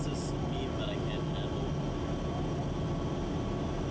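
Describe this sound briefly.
Inside a 2003 New Flyer DE40LF diesel-electric hybrid bus (Cummins ISB diesel with Allison EP40 hybrid drive) on the move: a steady drone with road noise and a constant high whine, and a few brief rattles.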